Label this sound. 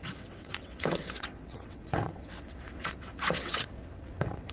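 knife chopping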